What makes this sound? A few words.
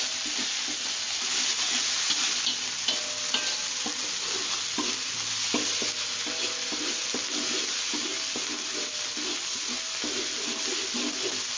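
frying food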